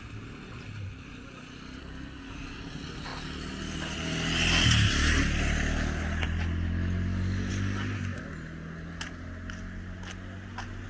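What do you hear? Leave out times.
Motor vehicles passing close on a street.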